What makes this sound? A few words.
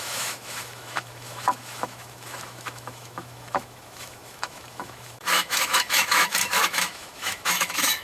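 hand saw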